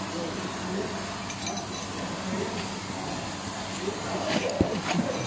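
A few light metallic clicks and clinks, bunched about four to five seconds in, as a hand works on the fittings of a truck gearbox's gear shifting module, over a steady background hiss.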